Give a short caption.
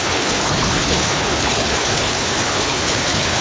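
Steady rain falling, heard as an even hiss without letup.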